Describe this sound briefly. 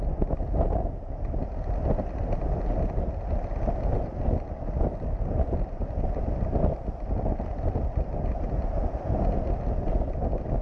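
Wind buffeting the microphone of a camera mounted on a motorcycle riding on a moving flatbed tow truck at highway speed, over the steady rumble of the truck and road.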